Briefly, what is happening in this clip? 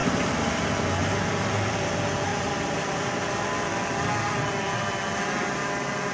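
Quadcopter drone (DJI Phantom 3 Professional) in flight, its electric motors and propellers giving a steady buzzing hum of several tones.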